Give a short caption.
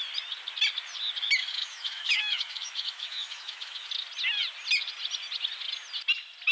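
Black-winged stilts calling with sharp, yapping notes.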